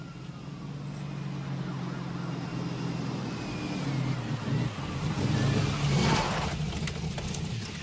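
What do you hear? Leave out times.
City street traffic.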